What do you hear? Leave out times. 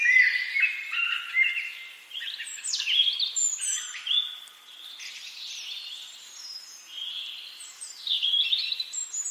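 Songbirds singing.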